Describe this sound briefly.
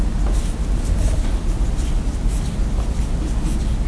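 Crochet hook working yarn: soft, irregular scratching and rubbing as the hook catches and draws loops through the stitches, over a steady low hum.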